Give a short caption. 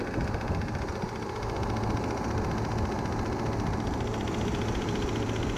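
Cold-storage refrigeration condensing unit running, a steady mechanical hum from the compressor. The unit is pumping but not cooling, which the technician puts down to low refrigerant (freon).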